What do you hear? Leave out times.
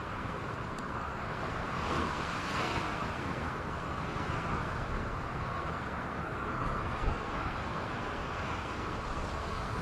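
Steady rush of Lake Michigan waves breaking.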